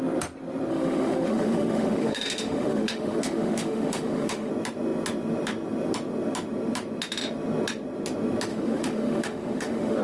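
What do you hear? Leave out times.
Hand hammer blows on hot steel, over a steady rushing noise from the shop.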